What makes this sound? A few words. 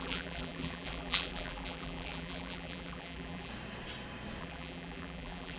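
clicks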